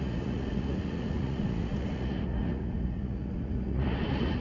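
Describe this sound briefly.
Hair-cutting scissors snipping through short hair in quick runs of sharp little clicks, with pauses between the runs, over a steady background hiss.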